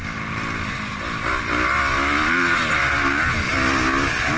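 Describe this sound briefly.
Dirt bike engine revving up and down as it is ridden around a motocross track, the revs rising and dropping over and over through the corners and jumps.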